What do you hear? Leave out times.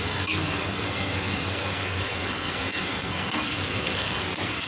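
Chopped onions sizzling in hot oil in a steel kadhai, with a metal spatula scraping and clinking against the pan as they are stirred.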